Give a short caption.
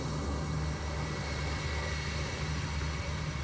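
Airbus A319's jet engines running at taxi power as the airliner taxis past: a steady whine over a low rumble.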